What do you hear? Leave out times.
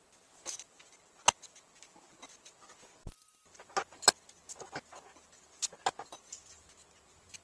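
Stainless steel frame pipes clinking and knocking against each other and being pushed into plastic corner connectors by hand: a string of irregular sharp clicks and taps.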